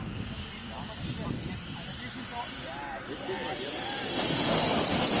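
Turbine of a radio-controlled model jet (a CARF Canadair Tutor), a steady rushing whine that grows louder over the last couple of seconds as the model comes in low to land on grass.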